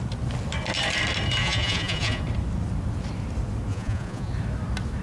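Hollow plastic hula-hoop sections clattering and clicking together as they are handled, a burst of rattling about half a second in that lasts about a second and a half, then a few single clicks, over a low background rumble.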